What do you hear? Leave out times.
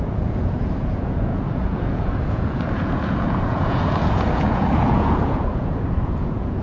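Street traffic on a busy multi-lane boulevard.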